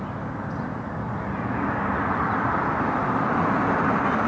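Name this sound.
traffic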